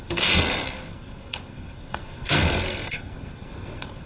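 Two short swishing slides at a wardrobe as clothes are taken out, about half a second and two and a half seconds in, the second ending in a sharp click. A couple of light footsteps on a wooden floor fall between them.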